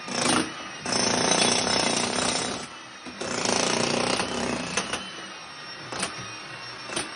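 Corded electric demolition hammer chiseling at a concrete floor. It hammers in two runs of about a second and a half each, with short bursts before and after.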